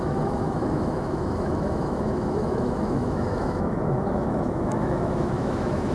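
Steady outdoor street ambience: a low, even rumble of city traffic, picked up by a compact camera's built-in microphone.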